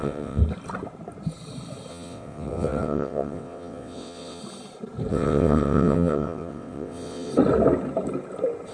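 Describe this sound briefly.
Scuba diver breathing through a regulator underwater.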